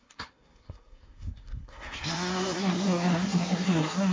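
A few light clicks, then about halfway through a string trimmer starts up and runs steadily, a slightly wavering hum with a hiss as its line cuts long grass.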